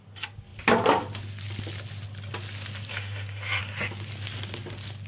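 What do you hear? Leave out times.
Plastic bag wrapping crinkling and rustling in irregular bursts as a grill is worked out of its polystyrene packing, with a few sharp knocks of the unit and packing against the counter.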